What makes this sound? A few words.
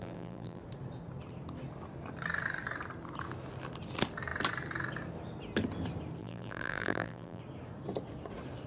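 bird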